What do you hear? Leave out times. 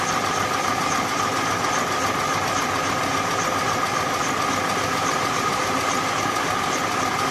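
Automatic tissue-paper log saw machine running steadily and loudly, a constant whine over a mechanical hum.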